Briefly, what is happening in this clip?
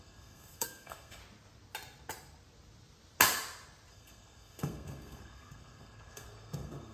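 Scattered light clicks and taps of a long-handled pop rivet tool and an aluminum butterfly vent being handled as a 3/16-inch rivet is seated in the hole.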